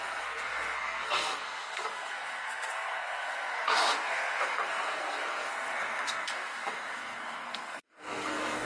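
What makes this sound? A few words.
kitchen utensils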